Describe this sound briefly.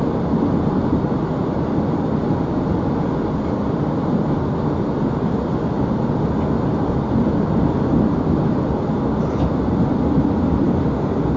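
Steady rumble of a moving diesel passenger train heard from inside the carriage: wheels and running gear on the track, with a few faint clicks.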